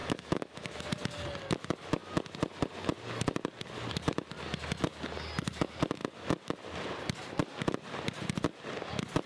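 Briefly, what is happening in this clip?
Aerial fireworks going off.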